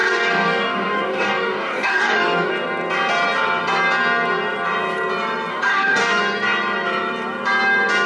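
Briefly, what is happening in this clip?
Church bells pealing: several bells struck again and again, their long ringing tones overlapping.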